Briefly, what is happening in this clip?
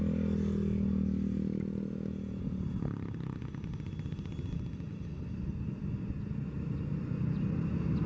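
Electric high-speed inspection train rolling past slowly under its own power, its pantograph on the overhead wire: a steady low rumble from the wheels and running gear, with a few faint clicks.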